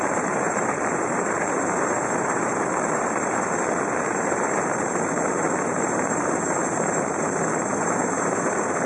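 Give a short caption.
GAUI QuadFlyer 330X quadcopter's electric motors and propellers running steadily in flight, heard from the craft's own onboard camera, with wind on the microphone.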